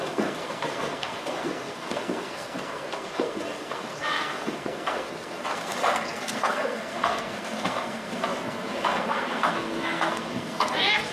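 Horses' hoofbeats on a sand riding arena, irregular dull knocks as horses move round under riders.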